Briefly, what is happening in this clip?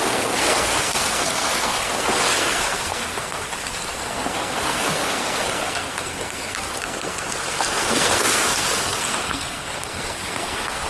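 Small sea waves washing in over rocks and shingle at the water's edge.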